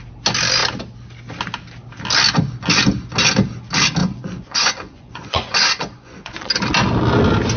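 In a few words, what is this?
ratchet wrench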